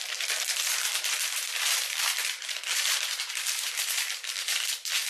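Packaging crinkling and rustling as it is handled and opened, a dense run of small crackles without a break.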